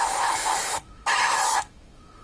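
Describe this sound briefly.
Airbrush spraying thinned metallic paint in five spurts of hiss, separated by short breaks.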